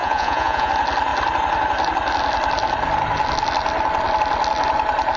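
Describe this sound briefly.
Armstrong MT500 military motorcycle's single-cylinder Rotax four-stroke engine idling steadily at standstill, an even low beat with no revving.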